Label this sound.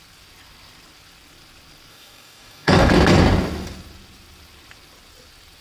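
frying pan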